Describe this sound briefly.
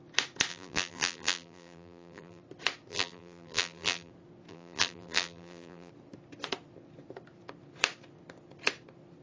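Chef's knife slicing peeled raw potatoes on a plastic cutting board.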